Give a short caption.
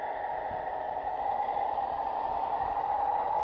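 Märklin HO-scale PA-1 model locomotive running with its freight cars.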